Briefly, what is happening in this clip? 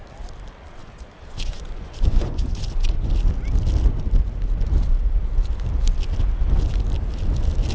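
Strong coastal wind of about 30–40 mph buffeting the camera microphone: a heavy low rumble that surges and dips in gusts.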